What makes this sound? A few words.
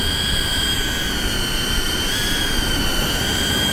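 quadcopter drone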